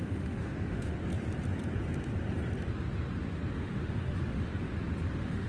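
Steady low rumble of a Boeing 777-300ER cabin in cruise: engine and airflow noise as heard from an economy seat, with a few faint ticks above it.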